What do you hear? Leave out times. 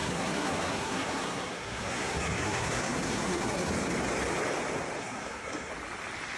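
Sea waves washing in over a rocky shore.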